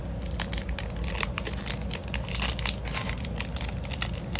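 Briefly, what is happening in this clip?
Clear plastic packing bag crinkling and crackling in the hands as a round soap bar is slid into it and the bag is handled. A few faint short calls from a pet goose sound in the background.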